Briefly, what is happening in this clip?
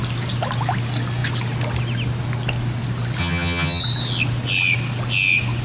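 Swimming-pool water trickling and gently splashing around a floating person, over a steady low hum.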